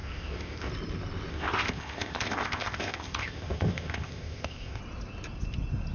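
Small boat on the water: a low steady rumble with a cluster of light knocks and clicks about one and a half to two and a half seconds in, and another knock about three and a half seconds in.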